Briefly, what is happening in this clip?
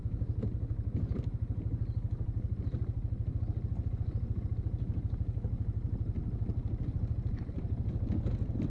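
Four-wheeler (ATV) engine running as the quad drives along a bumpy dirt trail, with frequent small knocks and rattles.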